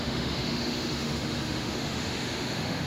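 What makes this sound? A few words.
engine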